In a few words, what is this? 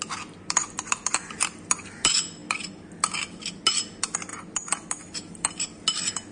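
spoon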